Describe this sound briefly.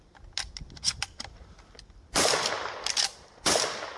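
Shotgun shells being loaded into a pump-action shotgun's magazine tube, a string of small metallic clicks.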